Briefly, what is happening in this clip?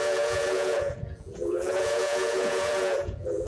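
A steam locomotive's three-chime whistle blowing.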